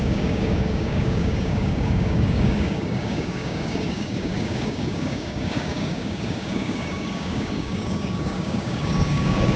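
Coal hopper cars rolling past at slow speed: a steady low rumble of wheels on rail. A faint thin wheel squeal rises in the last few seconds.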